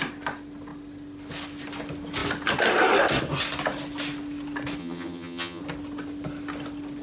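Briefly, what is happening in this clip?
A person moving about a cluttered workroom: scattered knocks and footsteps.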